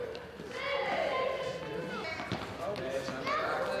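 Young children's voices echoing in a large sports hall, with a few sharp thuds of tennis balls hitting the hard floor.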